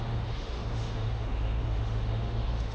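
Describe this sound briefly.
City street traffic: a steady low rumble of passing and idling vehicles under a haze of street noise.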